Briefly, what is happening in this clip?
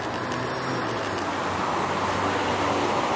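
Street traffic noise.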